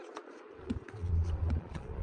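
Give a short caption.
A basketball bouncing on a concrete court as it is dribbled.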